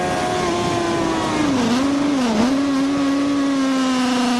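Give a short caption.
Sport motorcycle engine on a circuit lap, heard from on board: the revs rise and fall slowly through the corners, with a few sudden jumps and dips in pitch at gear changes, over steady wind rush.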